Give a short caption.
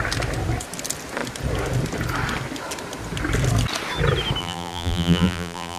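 Lions growling low in repeated short bursts while feeding together at a kill, the sound of a pride jostling over the carcass.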